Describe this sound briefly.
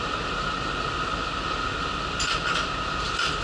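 Steady hum of a route bus's cabin with its engine and air-conditioning running.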